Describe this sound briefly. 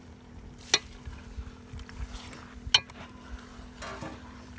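Metal ladle and spatula stirring chicken pieces frying in an aluminium pan.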